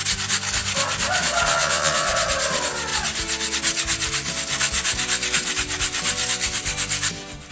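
Sandpaper (120 grit) rubbed by hand over a foam fishing-float body on a fibre rod: rapid, even rubbing strokes that stop shortly before the end.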